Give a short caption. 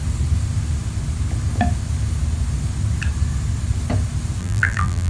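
Bubbles popping in the foam of a fizzing bath bomb in bath water: about six faint, scattered drip-like plinks over a low steady hum.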